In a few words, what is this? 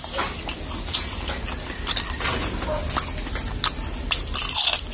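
chewing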